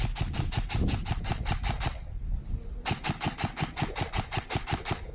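Airsoft electric gun firing full-auto in long bursts, about eight shots a second: one burst stops a little over one and a half seconds in, a second runs for about two seconds, and a third starts near the end.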